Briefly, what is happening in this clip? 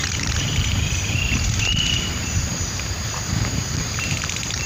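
Outdoor wildlife ambience.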